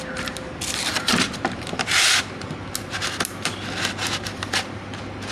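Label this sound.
plastic container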